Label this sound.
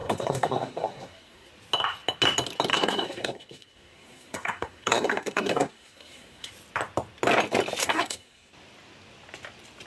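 stones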